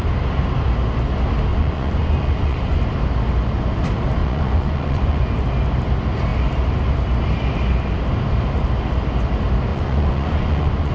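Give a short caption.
Running noise of an N700S Shinkansen at speed, heard inside the passenger cabin.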